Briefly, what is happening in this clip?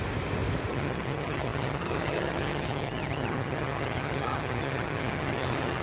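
Sea surf on a sandy beach: waves breaking and washing up the shore.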